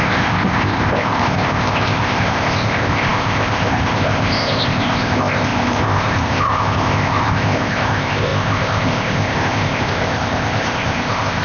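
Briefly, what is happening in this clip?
A steady, even rushing noise that holds at one level throughout, with a faint low hum beneath it.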